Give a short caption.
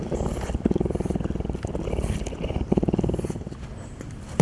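Cougar purring.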